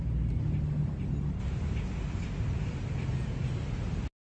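A steady low mechanical hum over a rushing noise, cut off abruptly near the end.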